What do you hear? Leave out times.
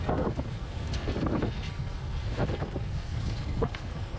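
Strong wind buffeting the microphone with a heavy, steady low rumble, and choppy waves slapping against the kayak's hull.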